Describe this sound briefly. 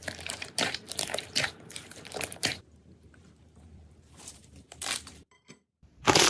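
Jelly slime being squeezed and pressed by hand, giving dense, irregular crackling pops.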